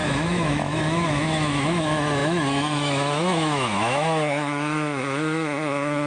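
Suzuki RM 250 two-stroke dirt bike engine held high in the revs climbing a steep dirt hill, its note wavering with the throttle; the pitch dips and recovers about four seconds in as the bike passes close.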